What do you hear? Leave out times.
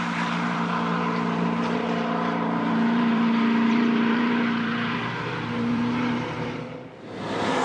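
High-performance sports cars at full speed on a race track, passing close one after another, about four passes each a sharp rush of engine and air with the pitch dropping as the car goes by. Between passes, engines at high revs are heard holding steady notes.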